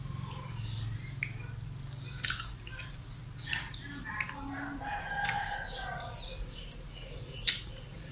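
Chickens faint in the background: a rooster crowing and hens clucking among short chirps, over a low steady hum. A sharp click comes about seven and a half seconds in.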